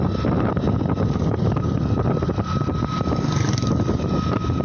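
Motorcycle running steadily at road speed, with wind buffeting the microphone.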